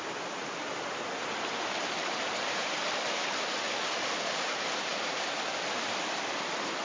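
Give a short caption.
Rushing water of the Mekong River's rapids and cascades: a steady, loud wash of falling and churning water.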